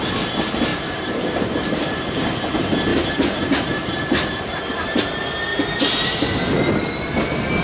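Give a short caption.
A slow-moving train of wagons and the new Merseyrail Class 777 unit being hauled past on depot tracks, rumbling and clicking over the rails.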